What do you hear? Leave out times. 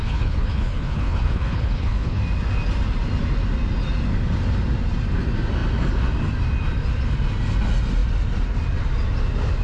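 Double-stack intermodal container cars of a freight train rolling past, with a steady rumble of steel wheels on the rails.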